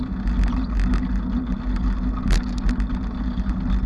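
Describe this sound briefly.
Bicycle riding noise: a loud steady low rumble with a constant hum, broken by frequent short rattles and knocks as the bike goes over bumps.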